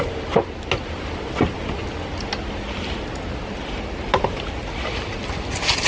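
Wooden poles knocking and clicking as they are handled and lashed together with twine: a few sharp knocks, the loudest about half a second in, and a brief rustle near the end.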